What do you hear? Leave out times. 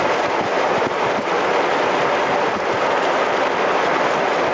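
Steady rushing road and wind noise of a vehicle driving, with no rise or fall.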